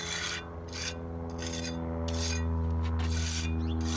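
Pointed trowel scraping back and forth over a plastic stencil laid on fresh cement, a run of rasping strokes about one a second as the pattern and pigment are pressed in. A steady low hum runs underneath and grows louder about halfway through.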